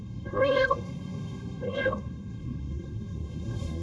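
A domestic cat meowing twice: a longer meow about half a second in, then a shorter one about two seconds in.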